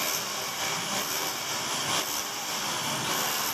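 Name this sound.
power tool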